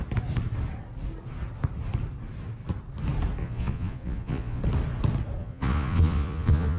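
A basketball bouncing on a hardwood gym floor during free-throw shooting, with scattered knocks of the ball and the players' footwork. Near the end a much louder rushing noise with sharp bangs sets in.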